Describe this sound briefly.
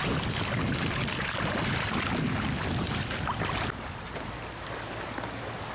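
Kayak paddles dipping and splashing in sea water beside a two-seat inflatable kayak, with wind buffeting the microphone.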